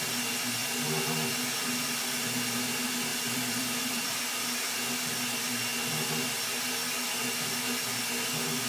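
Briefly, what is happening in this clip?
Rat Rig V-Core 3 3D printer running a fast print: a steady whir and whine from its Delta blower cooling fan and stepper motors as the toolhead makes rapid high-acceleration moves, with no let-up.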